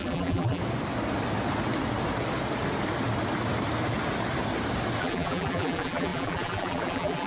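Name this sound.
stream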